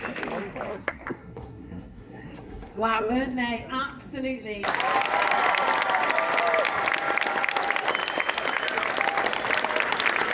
Soundscapes > Indoors
Applause in leisure centre hall
Recorded in leisure centre on my Samsung Galaxy mobile phone - applause after school play with some chatting (it's Cheshire, England, 2025).
Applause, Clapping, Crowd, England, Hall, Indoors, Leisure